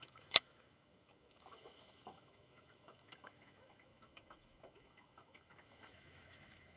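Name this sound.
water lapping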